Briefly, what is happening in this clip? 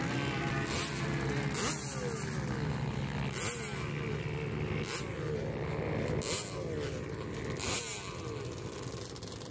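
Several sand-quad ATV engines running together, idling with repeated revs that rise and fall in pitch.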